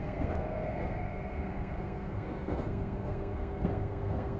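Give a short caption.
Meitetsu 6000 series electric train running between stations, heard from inside the car: a steady rumble with motor and gear whine tones that slowly shift in pitch, and the clickety-clack of wheels over rail joints.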